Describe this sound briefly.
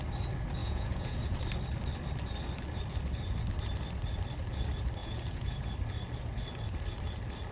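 Wind buffeting the microphone of a camera moving along a road, a steady low rumble.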